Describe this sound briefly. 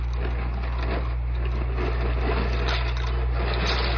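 Dry farfalle (bow-tie) pasta poured and shaken out of its cardboard box into a pot of water.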